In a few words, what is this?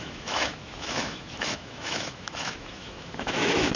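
scraping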